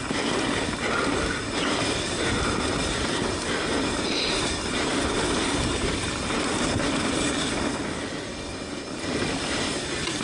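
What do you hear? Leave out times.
Mountain bike being ridden over a dirt trail.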